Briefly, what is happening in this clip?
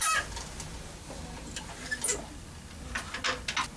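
Handling noises at a computer desk.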